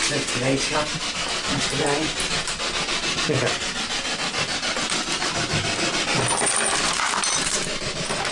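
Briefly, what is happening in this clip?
Handheld spirit box radio hissing with loud, steady static, broken by rapid clicks and now and then a brief, faint snatch of a voice.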